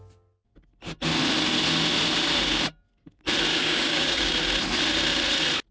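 Electric drill boring into steel plate, the bit cutting and throwing chips, in three stretches that each start and stop abruptly.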